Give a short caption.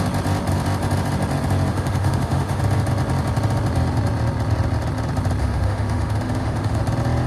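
1986 Honda Gyro's small two-stroke scooter engine.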